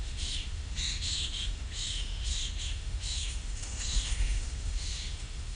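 Birds at an outdoor feeder giving a rapid run of short, harsh calls, about two a second, over a steady low hum.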